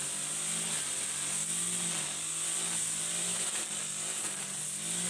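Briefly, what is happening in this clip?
Ogawa GX35 four-stroke brush cutter engine running at cutting speed while its 2.4 mm nylon line cuts grass. The engine note rises and dips repeatedly as the line takes up load in the grass.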